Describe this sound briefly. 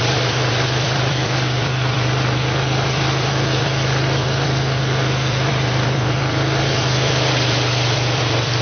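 ATV engine running at a steady speed, a constant low drone, over a steady rushing noise of wind and the ride.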